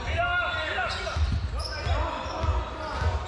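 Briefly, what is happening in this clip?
Indistinct voices of volleyball players talking and calling to each other in a large sports hall, with a volleyball bouncing on the wooden court floor now and then.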